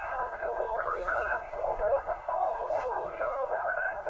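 A distant station's voice received on an HF transceiver and heard through its speaker: thin, narrow-band single-sideband speech over steady receiver hiss.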